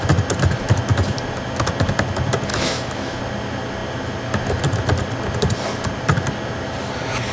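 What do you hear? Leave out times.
Typing on a computer keyboard.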